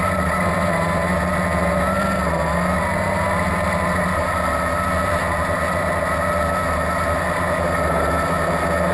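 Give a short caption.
Blade 350QX quadcopter's four brushless motors and propellers whirring steadily, heard close up from the camera on the drone. The whine's pitch wavers as the throttle changes.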